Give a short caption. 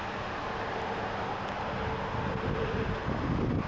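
Outdoor background hiss with wind on the microphone.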